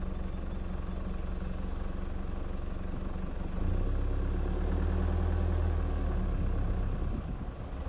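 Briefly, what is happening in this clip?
Four-wheel drive running at low speed along a dirt and gravel track.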